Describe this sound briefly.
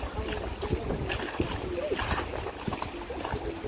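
Wind on the microphone and water slapping against a small boat's hull on choppy water, with a steady low rumble and scattered short splashes.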